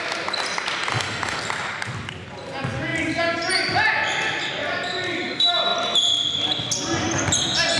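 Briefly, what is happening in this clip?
Indoor basketball game in a gymnasium: a basketball bouncing on the hardwood court amid indistinct voices of players and spectators.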